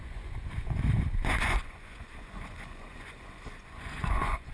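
River rapids rushing past an inflatable raft, with a loud splash of water about one and a half seconds in and another rising splash near the end.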